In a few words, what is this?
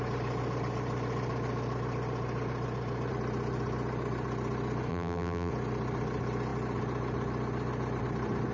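boat engine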